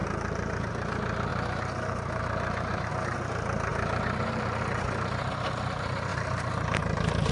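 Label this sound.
tractor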